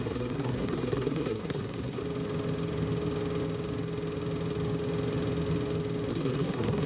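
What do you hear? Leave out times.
Chrysler 408 cubic-inch stroker small-block V8 with a Weiand tunnel ram and Holley XP carburettors running on an engine dyno. It runs steadily at low revs.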